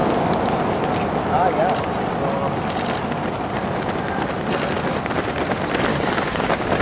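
A large pack of runners going by on the road: a steady patter of many footsteps on the pavement mixed with faint voices, easing off slightly in loudness.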